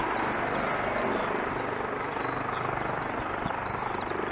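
AgustaWestland AW149 twin-turbine helicopter taxiing with its rotors turning: a steady rush of turbine and rotor noise that eases slightly. Short high bird chirps sound over it.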